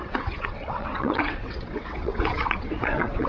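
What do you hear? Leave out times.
Two paddlers driving a tandem inflatable kayak hard: quick, irregular paddle-blade strokes and splashes in the water, over a steady low rumble.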